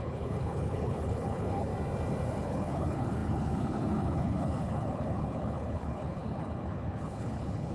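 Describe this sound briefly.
A train running past on the station tracks.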